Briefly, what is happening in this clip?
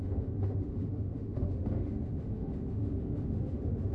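Miniature steam train of the Ravenglass and Eskdale Railway running, heard from inside an open-sided carriage: a steady rumble with fast clicking of the wheels over the rails.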